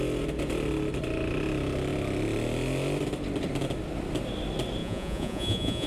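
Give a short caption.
1978 Yezdi B type's single-cylinder two-stroke engine running under way, its note rising and falling with the throttle.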